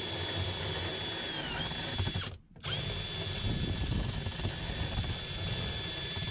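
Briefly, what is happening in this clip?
Cordless drill with a small grinding bit running at high speed, grinding out the edge of a hole in a fiberglass boat panel.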